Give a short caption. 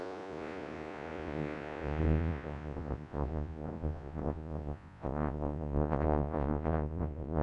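Saitama New Shuttle 2020-series rubber-tyred guideway train pulling away from the station, its running noise building with a faint rising whine as it accelerates.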